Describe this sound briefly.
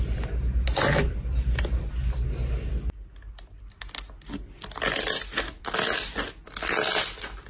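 Thick, glossy yellow slime squeezed, stretched and pressed by hand.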